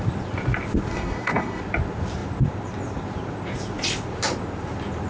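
Sheets of paper being handled and shuffled near the microphones: a few short clicks and taps, then a couple of brief rustles about four seconds in.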